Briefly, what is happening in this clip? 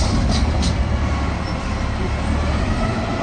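Autocar ACX McNeilus front-loader garbage truck pulling up, its engine note falling as it slows.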